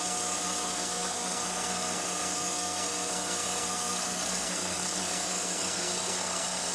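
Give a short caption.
1952 Heald 271 Size-Matic internal grinder running in its automatic cycle: a steady mechanical hum with a constant high whine from the grinding spindle and motors, unchanging throughout.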